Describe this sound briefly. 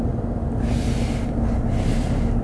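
Low rumble of a car heard from inside its cabin as it drives slowly along a snowy street, with a faint steady hum.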